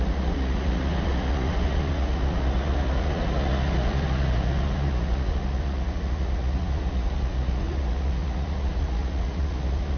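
Steady outdoor urban background noise: a low rumble, with a faint constant high-pitched whine above it.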